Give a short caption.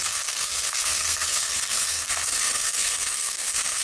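Marinated chicken pieces sizzling and crackling as they fry in hot oil in a metal pot with onions and herbs, a steady hiss with many small pops.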